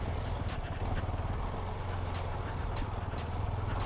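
KTM 250 Adventure's single-cylinder engine running steadily while riding, with a few short clicks and knocks scattered through.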